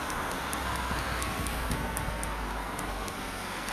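Outdoor ambience of a quiet town square: a steady low rumble and hiss, with short high chirps scattered throughout.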